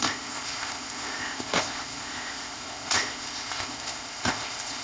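A shovel striking into dirt in four sharp strokes, about one every second and a half, the second the loudest.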